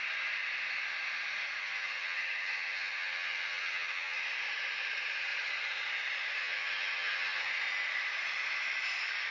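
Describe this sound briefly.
HO-scale KiHa 82 diesel railcar models running with ESU LokSound V3.5 DCC sound decoders: the decoders' recreated diesel engine sound plays from the small onboard speakers, together with the cars rolling on the track, as a steady, thin hissing and rattling run.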